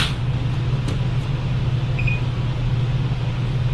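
A multimeter test probe clicks sharply once against a TV power-board connector pin, with a couple of fainter taps about a second in. A steady low hum runs underneath, and a brief faint beep comes about halfway.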